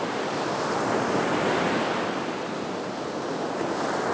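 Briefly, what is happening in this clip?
Gulf of Mexico surf breaking on the shore.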